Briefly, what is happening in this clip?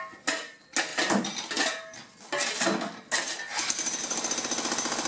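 Jackhammer breaking up concrete.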